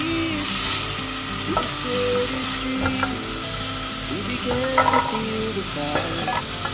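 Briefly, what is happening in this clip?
Diced onion and carrot sizzling in hot oil in a stainless steel pot, stirred with a wooden spatula. The spatula scrapes, taps and squeaks against the pot over a steady frying hiss.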